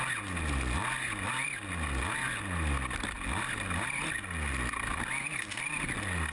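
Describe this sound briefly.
Two-stroke engine of a 1/5-scale gas RC buggy, heard up close from on board, revving up and off again and again as it races.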